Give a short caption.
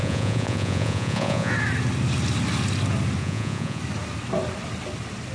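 Low steady rumble from a large biryani deg cooking over a wood fire.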